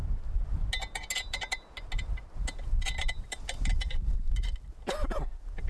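Metal clicks and clinks from the clamps and brackets of an Alaskan chainsaw mill's aluminium frame as they are adjusted by hand to set the cutting depth. The clicks come in quick clusters about half a second in and about two and a half seconds in, with a brief wavering tone about four and a half seconds in.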